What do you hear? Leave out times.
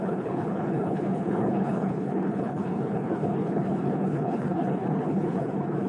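Airplane in flight: a loud, steady engine drone that holds the same pitch throughout.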